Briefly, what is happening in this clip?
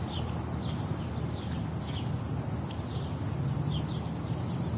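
Outdoor ambience: wind rumbling on the microphone under a constant high-pitched hiss.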